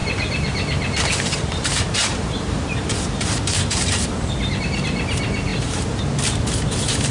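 Small birds chirping in short trilled phrases, with scattered sharp clicks and taps; the loudest tap comes a little over one and a half seconds in.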